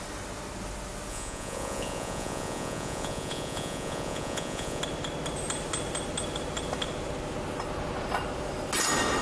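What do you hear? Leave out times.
Steel rollers and spacer bushes clinking and ringing against each other and the steel shafts as they are handled during roll forming machine assembly.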